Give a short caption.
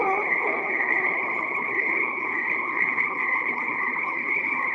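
Dense chorus of Pacific tree frogs calling continuously, a steady high massed trilling.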